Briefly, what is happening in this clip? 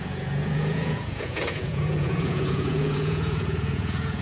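An engine running steadily, its pitch shifting a little.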